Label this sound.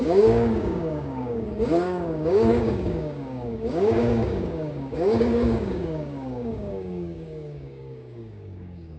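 engine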